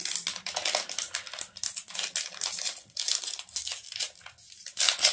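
Crinkly trading-card booster-pack wrapper rustling and crackling as it is worked open by hand, in irregular bursts with a short lull about two-thirds of the way through.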